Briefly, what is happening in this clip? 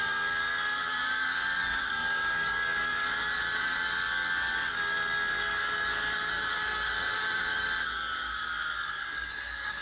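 Sport motorcycle engine heard from on board during a track lap.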